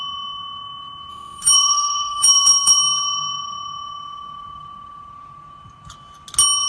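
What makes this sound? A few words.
service bell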